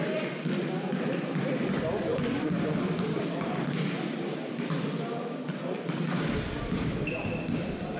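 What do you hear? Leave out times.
Handballs bouncing on a sports-hall floor again and again, over a constant hubbub of many voices chatting, all carried by the reverberant hall.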